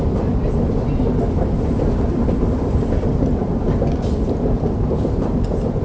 inside the platform in front of the singing escalators.